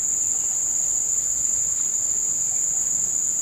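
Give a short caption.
Steady high-pitched drone of insects in the lakeside vegetation, with a few scattered taps and knocks.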